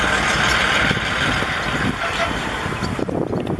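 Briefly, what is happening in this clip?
A freight train of empty flat wagons rolling past along the track.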